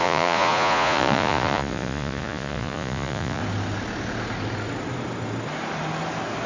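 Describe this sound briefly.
Busy city-street traffic noise.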